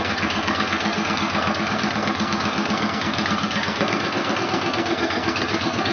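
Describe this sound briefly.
A 2002 Yamaha V Star 1100's air-cooled V-twin idling steadily through aftermarket exhaust pipes, with an even, regular beat of firing pulses.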